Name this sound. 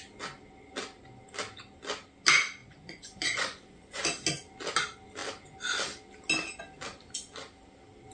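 cutlery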